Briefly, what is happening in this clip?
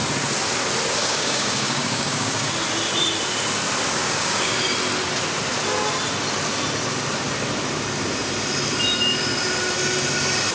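Road traffic driving through standing floodwater: a steady hiss of tyres spraying water, with short horn beeps now and then.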